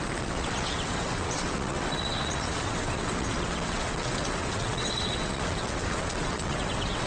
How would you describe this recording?
people walking through the field bringing plastic bags to the waste container.